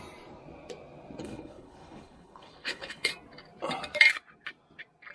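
Metal canning lids and screw bands clinking against glass mason jars as they are handled. After a soft rustle, there is a run of short sharp clicks and clinks in the second half, the loudest about four seconds in.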